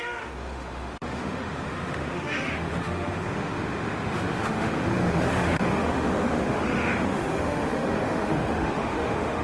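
A street cat meowing three times: one short meow right at the start, another a few seconds later and a fainter one about six and a half seconds in. Each call bends up and down in pitch. About a second in, a steady rushing background noise comes in and lasts through the rest.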